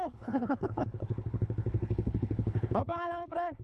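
Motorcycle engine idling steadily with an even, rapid pulse. Voices talk over it in the first second and again about three seconds in.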